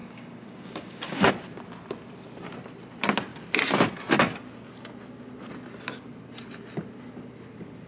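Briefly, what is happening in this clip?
Irregular plastic clicks and light metal clinks from hands and a flat metal tool working plastic clips and a wiring connector loose on a car's front end.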